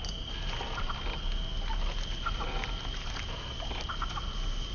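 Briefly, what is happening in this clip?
Night swamp ambience: a steady high insect drone over a low rumble, with scattered short frog- or duck-like animal calls and a few clicks.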